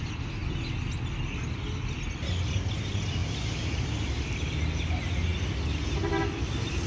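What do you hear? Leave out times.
Steady city traffic noise from cars on a busy street.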